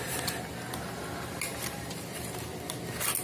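Small stainless steel manicure tools clicking and clinking against each other and their case as they are handled, with one sharp click about one and a half seconds in and a quick run of louder clinks near the end.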